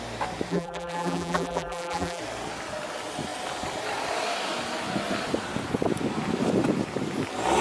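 A car passing along the street, its road and engine noise swelling to a peak near the end and then fading, over scattered light knocks.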